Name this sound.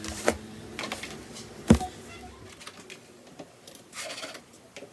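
books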